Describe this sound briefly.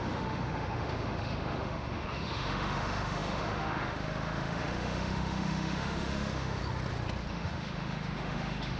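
Go-kart's small petrol engine running under throttle through laps of an indoor track, its pitch rising and falling as the kart speeds up and slows for corners.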